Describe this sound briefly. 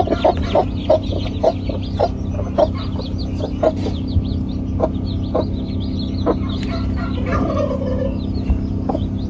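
Broody hens clucking among their newly hatched chicks, which peep continually in thin high chirps.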